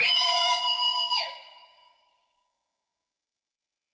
I have no idea if this is sounds real but i hope it does a little. I created this with virtual guitar program. I played with the pitch and volume. Its all free enjoy.
FREE